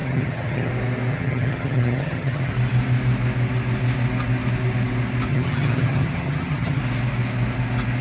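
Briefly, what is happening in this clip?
A steady low mechanical hum, with faint scattered clicks over it.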